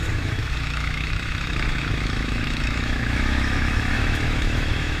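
An all-terrain vehicle's engine running steadily as it rides along, a continuous low rumble.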